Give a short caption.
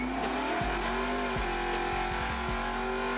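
Lowered Chevrolet Silverado pickup's V8 revving hard in a burnout, its pitch rising and falling again and again, while the spinning rear tyres squeal.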